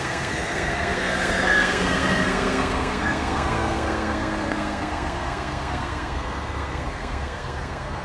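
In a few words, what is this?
drone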